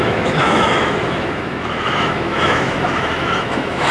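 Motorcycle engines idling, with one motorcycle rolling up alongside. The steady engine hum swells about half a second in and again near the end.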